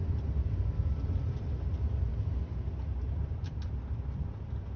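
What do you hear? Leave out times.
Vehicle driving on a snow-packed road, heard from inside the cabin.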